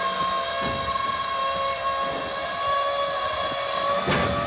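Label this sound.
train horn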